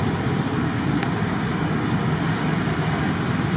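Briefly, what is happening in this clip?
Steady low rumble of outdoor background noise with a few faint clicks; no monkey calls stand out.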